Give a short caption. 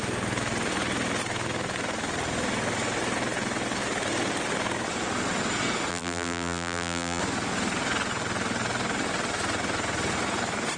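CH-53E Super Stallion heavy-lift helicopter hovering close by: steady, loud rotor and turbine-engine noise with a low rumble.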